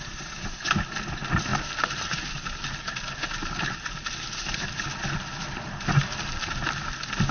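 Mountain bike descending a rough dirt trail covered in dry leaves: tyres rolling and crunching through the leaves, with the bike rattling and repeated sharp knocks and clatter over bumps.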